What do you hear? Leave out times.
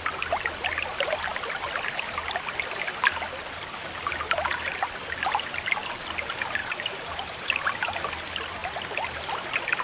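Tap water running in a thin stream and trickling, splashing steadily into a sink basin.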